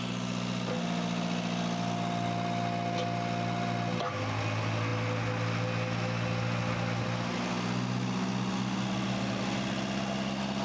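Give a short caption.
Hobart VCM-25 two-speed vertical cutter mixer running empty, its motor and knife shaft giving a steady hum. The hum shifts in pitch and tone several times, with a sharp click at three of the changes.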